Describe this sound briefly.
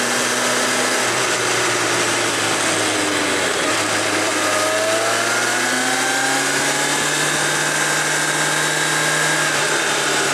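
Suzuki GSX650F's inline-four engine running at steady cruising revs under wind rush.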